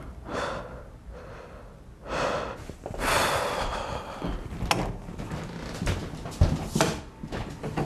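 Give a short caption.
A man's heavy, ragged breathing in repeated hissing gasps, mixed with movement and handling noises and a few sharp clicks.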